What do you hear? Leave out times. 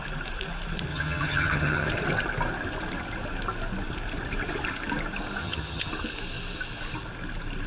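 Underwater sound heard through a GoPro's dive housing.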